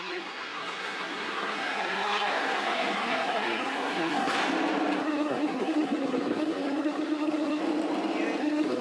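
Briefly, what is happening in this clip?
Honda RC213V MotoGP bike's 1000cc V4 engine running in the pit garage at a steady high idle.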